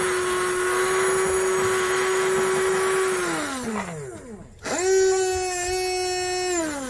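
Small brushed electric RC car motor spinning freely at full throttle, a high steady whine. About three and a half seconds in it winds down to a stop, then it is throttled up again sharply, held, wound down, and revved up once more near the end. This is a test of the replacement motor's speed, which is clearly higher RPM.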